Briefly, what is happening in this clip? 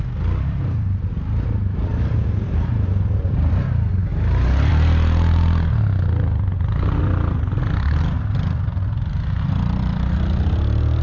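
Small off-road engine of an ATV or three-wheeler running under throttle, its pitch and level rising and falling as it is ridden.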